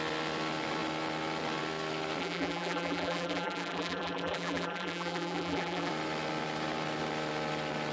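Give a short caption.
Motor vehicle engine running over a steady low hum.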